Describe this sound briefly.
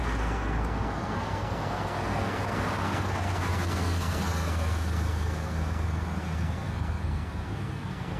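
Supercar engines running at low speed in street traffic.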